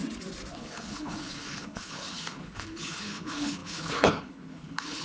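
Cloth rubbing and wiping over the bare keyboard bay of a Lenovo ThinkPad T480, a dry, scratchy rasp in short strokes, with one louder knock about four seconds in.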